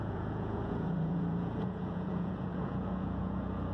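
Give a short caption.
Auto rickshaw's small engine running steadily under a passenger riding in city traffic, with road and surrounding traffic noise.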